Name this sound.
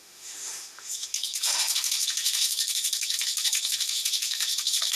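test tube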